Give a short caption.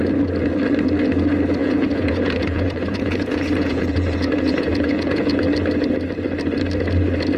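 5-inch gauge Blowfly miniature steam locomotive running along its track, heard close to its wheels and side: a steady, loud mix of running noise.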